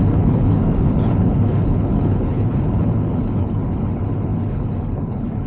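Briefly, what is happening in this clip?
Steady roar inside the cabin of an Airbus A350-900 in flight, heard from a window seat beside the wing: the noise of its Rolls-Royce Trent XWB engine and the airflow, with faint steady whines on top.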